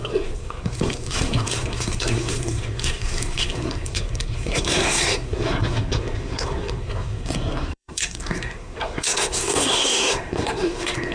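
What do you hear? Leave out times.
Close-miked wet eating sounds: a hand squishing and mixing rice with chicken and egg curry, and chewing and mouth smacks, making a steady stream of small sticky clicks.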